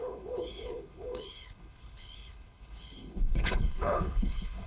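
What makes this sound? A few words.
bird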